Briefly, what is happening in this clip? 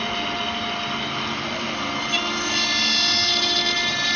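CNC router spindle running with a steady whine while a small end mill mills a brass plate.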